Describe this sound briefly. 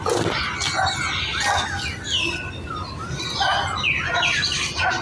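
Small birds chirping in quick, repeated short calls.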